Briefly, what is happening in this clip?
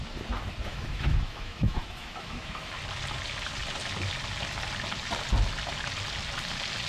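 Fish frying in hot oil in a pan on a gas stove.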